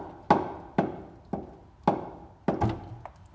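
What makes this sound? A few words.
metal knocking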